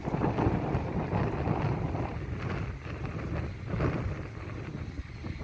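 Wind buffeting the microphone in uneven gusts, easing off near the end.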